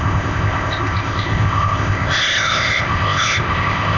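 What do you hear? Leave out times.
A crow cawing.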